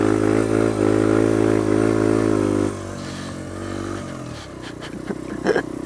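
A Sinnis Apache 125 supermoto's single-cylinder engine, fitted with a D.E.P. exhaust, running at steady throttle, then dropping off sharply about three seconds in as the throttle closes and easing lower after that. A few short knocks come near the end.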